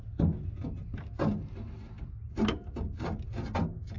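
Irregular metallic clicks and clunks of a wrench being worked at the crankshaft pulley, trying to turn over a seized engine.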